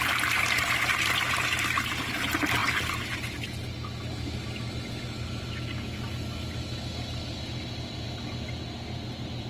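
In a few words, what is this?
toilet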